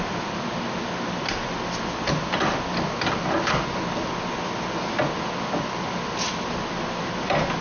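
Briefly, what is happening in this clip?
Scattered metallic clicks and knocks as a car's front strut and coil spring are handled and seated in a floor-standing Branick spring compressor, its jaws fitted to the spring coils. About eight separate knocks.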